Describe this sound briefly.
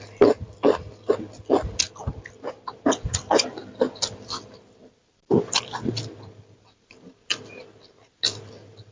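A person chewing a mouthful of food close to the microphone.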